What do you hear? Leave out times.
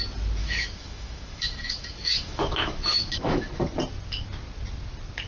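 Light metal clicks and clinks as the aluminium blocks, steel guide rods and small parts of a dowelling jig are handled and knocked together on a workbench.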